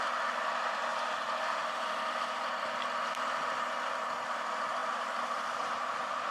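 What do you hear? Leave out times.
John Deere 4840 tractor and pull-type forage harvester chopping standing corn: a steady mechanical drone of engine and chopper.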